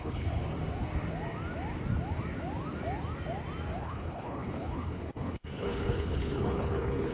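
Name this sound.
locomotive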